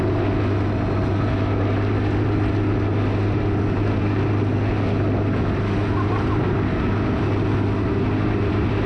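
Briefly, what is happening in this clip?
Outboard motor of a small boat running at a steady speed, a constant low drone, with water rushing past the hull.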